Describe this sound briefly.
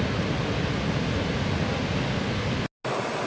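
Rushing water of a large waterfall plunging into a gorge, with a deep rumble under the hiss.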